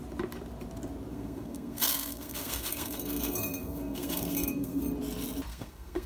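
Metal spoon clinking against a ceramic bowl, with the light rustle of chili powder and sea salt being spooned in; the clinks come thickest from about one and a half to five seconds in.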